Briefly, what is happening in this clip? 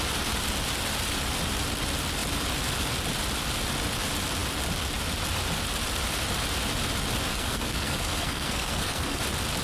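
Heavy rain hitting a moving car's roof and windshield, heard from inside the cabin over a steady low road rumble. The sound is loud and even, with no single cracks or thunderclaps.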